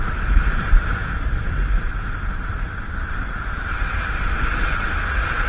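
Airflow rushing over the camera in paraglider flight: a steady wind rush with low buffeting rumble and a hiss band.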